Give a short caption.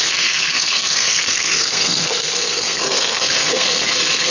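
Onion, garlic, cumin and ginger paste sizzling in hot oil with whole spices, as a steady hiss, stirred with a wooden spatula.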